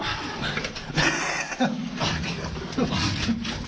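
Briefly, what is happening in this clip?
A person shuffling backwards through shallow muddy water in a tight mine passage: irregular splashing, scraping and squelching.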